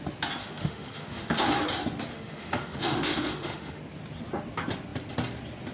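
A hatch in a truck's metal floor being lifted open: irregular scraping, knocking and rustling, loudest in a few bursts in the first half.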